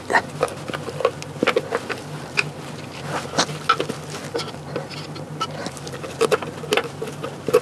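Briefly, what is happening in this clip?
Thermomix spatula scraping and knocking against the stainless-steel Thermomix mixing bowl as sticky bread dough is scraped out onto baking paper: scattered soft clicks and taps.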